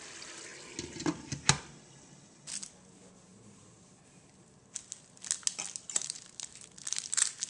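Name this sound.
frying pan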